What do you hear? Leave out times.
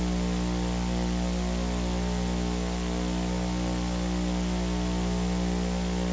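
Steady electrical mains hum: a low buzz with many overtones, unchanging throughout, with a faint steady high tone above it.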